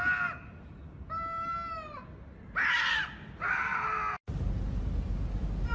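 Two domestic cats yowling at each other in a standoff: four drawn-out, wavering yowls in quick succession, cut off suddenly. Near the end comes one short rising cat call.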